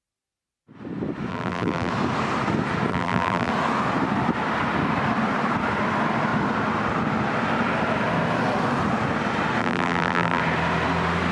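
After a second of silence, road traffic fades in: the steady noise of cars and vans driving along a city street, with a low engine hum growing near the end.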